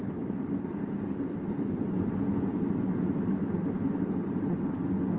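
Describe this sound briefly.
Steady road and engine noise heard inside the cabin of a car cruising along a highway.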